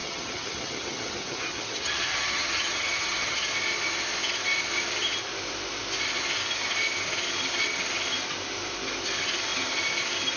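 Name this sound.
power tool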